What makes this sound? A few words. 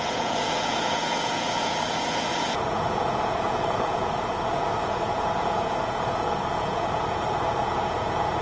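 airplane engine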